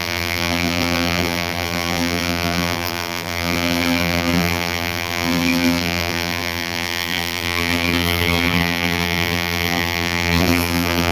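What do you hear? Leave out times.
Farm tractor's diesel engine running under load as it tries to haul a sand-laden trolley through deep mud.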